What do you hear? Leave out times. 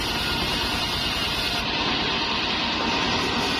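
Large engine-driven wheel bandsaw running steadily while trembesi (rain tree) planks are ripped through the blade into rafters: a continuous loud mechanical din with a high rushing noise that does not let up.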